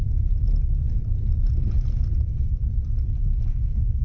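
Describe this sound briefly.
Steady low rumble of a car driving over a rough dirt track, heard from inside the cabin, with faint knocks and rattles from the bumps.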